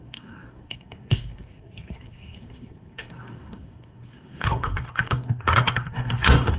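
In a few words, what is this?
plastic toy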